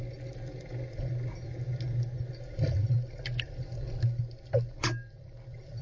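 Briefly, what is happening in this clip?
Underwater sound picked up by a camera in its housing during a freedive descent: a steady low hum, with scattered sharp clicks and knocks.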